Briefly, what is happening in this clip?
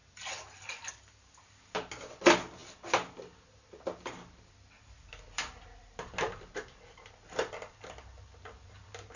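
Irregular plastic knocks and clicks of a blender jug being handled and fitted onto its motor base.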